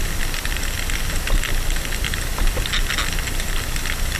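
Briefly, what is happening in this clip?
Underwater audio from a camera housing on a fishing line: a steady hiss.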